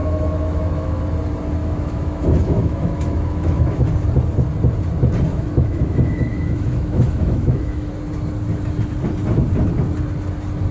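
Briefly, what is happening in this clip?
An Intercity Express Train heard from inside a passenger coach as it accelerates away.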